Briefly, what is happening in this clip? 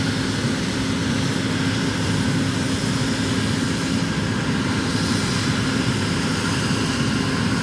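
Steady drone of a John Deere 9650 STS combine harvesting corn alongside a John Deere tractor pulling a grain cart.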